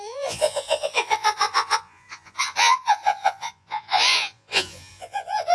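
A person laughing: a wavering high voice, then a fast run of giggles at several pulses a second, followed by further bursts of laughter.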